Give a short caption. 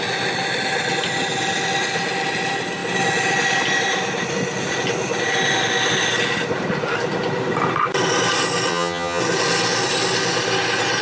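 Bandsaw running and cutting through a thick wooden board along a curved line, the blade's cutting hiss over the steady hum of the machine, easing briefly a few times as the feed pauses.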